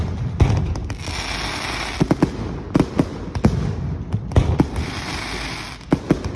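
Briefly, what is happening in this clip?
Display fireworks going off in a steady barrage.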